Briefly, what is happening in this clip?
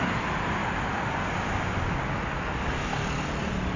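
Steady road traffic noise: a constant wash of engines and tyres from vehicles on the highway.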